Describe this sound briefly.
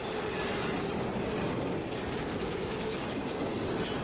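Double-stack intermodal freight train's well cars rolling past: a steady rumble of steel wheels on the rails, with the clicking of wheels over rail joints.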